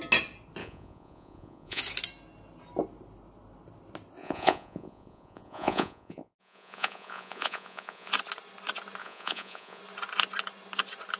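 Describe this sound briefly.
Small knife cutting a carrot on a wooden cutting board: scattered sharp knocks of the blade on the board.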